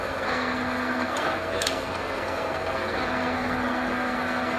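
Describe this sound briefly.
Cincinnati Cinova 80 vertical milling machine running under power, its drive and gearbox giving a steady mechanical hum with a whine.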